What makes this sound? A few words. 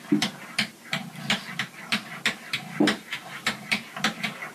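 cat paws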